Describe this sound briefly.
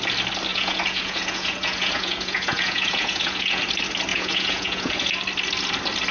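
Chopped onions sizzling and crackling in hot oil in a stainless steel stock pot, a dense steady crackle over a low hum.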